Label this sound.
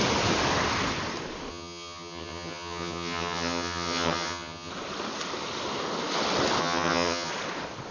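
ocean waves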